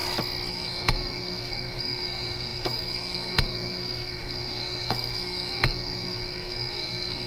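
Insects, such as crickets, trilling steadily in a high continuous tone that breaks off briefly every second or so. Faint sharp clicks come about every three-quarters of a second.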